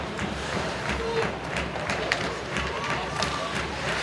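Ice hockey played live in an arena: skates scraping the ice and sharp clacks of sticks and puck over a steady murmur of crowd voices.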